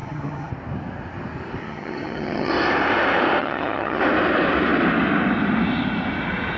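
Jet airliner's engines on the runway: a broad rushing jet noise that swells about two and a half seconds in, stays loud for a few seconds, then eases off.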